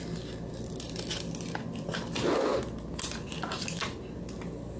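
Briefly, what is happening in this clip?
Thin plastic protective film being peeled off a smartphone's glass screen: scattered crinkling and crackling.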